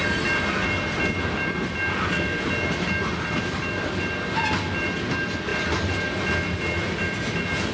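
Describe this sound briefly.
Freight train of ore hopper cars rolling past, a steady loud rumble and clatter of wheels on the rails, with a steady high-pitched tone chord held throughout.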